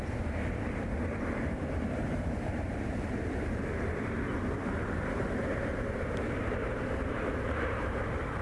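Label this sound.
jet engine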